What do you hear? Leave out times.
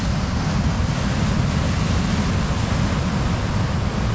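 Ocean surf breaking and washing over a stony beach, with wind rumbling on the microphone.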